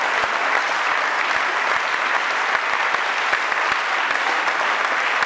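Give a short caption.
Audience applauding steadily, a dense mass of hand claps.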